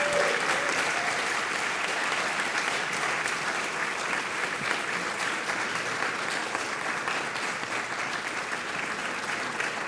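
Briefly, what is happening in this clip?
Audience applauding.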